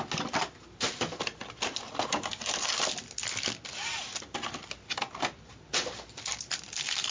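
Cardboard trading-card hobby box being opened and its foil-wrapped packs handled: irregular light taps and clicks with some crinkling.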